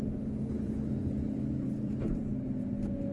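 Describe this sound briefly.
Kobelco SK250-8 excavator's diesel engine running steadily under load while the bucket digs wet sand and mud.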